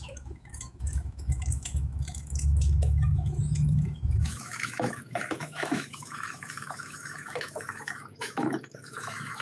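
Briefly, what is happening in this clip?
Water splashing and dripping as a wet dog is washed by hand over a tub of water, with scattered clicks and knocks.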